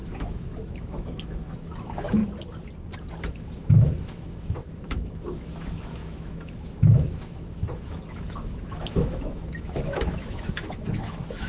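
Water lapping against a small boat's hull on open sea, under a low steady hum, with two dull thumps about three and a half and six and a half seconds in.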